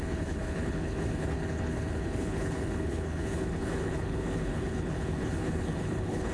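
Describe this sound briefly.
Airliner cabin noise: the underwing jet engines and rushing air make a steady, unbroken deep rumble with a few faint steady tones over it, as the jet climbs after takeoff.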